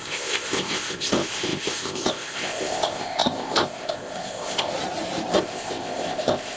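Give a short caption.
Flat rice noodles sizzling in a hot wok while a metal ladle scrapes and knocks against the wok, with frequent sharp clanks over a steady sizzle.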